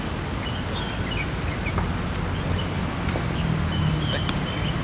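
Open-air background: scattered short, high bird chirps over a low steady rumble.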